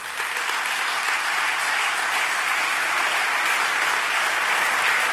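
Audience applauding, swelling quickly at the start and then holding steady.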